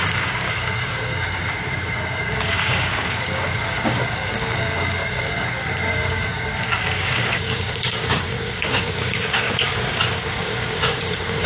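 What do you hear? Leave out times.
Battered carrot slices frying in a wok of hot oil, a steady sizzle with many small crackling pops.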